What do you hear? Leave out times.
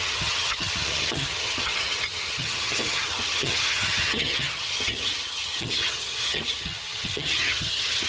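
Beef, broccoli and freshly added liquid sizzling and steaming hard in a hot wok, with a steady hiss. Metal ladle and spatula scrape and clack against the wok again and again as the food is stirred.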